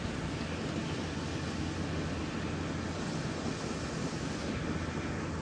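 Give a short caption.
Vlaming tulip bulb harvester running: a steady mechanical drone from the machine and its drive, over the continuous rattle of bulbs and clods travelling on the conveyor belts.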